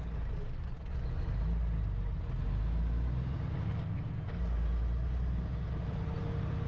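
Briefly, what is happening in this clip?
Caterpillar C15 twin-turbo diesel of a semi-truck heard from inside the cab, running with a deep, steady drone as the truck pulls away under a heavy load of poles. The engine note dips briefly a few times.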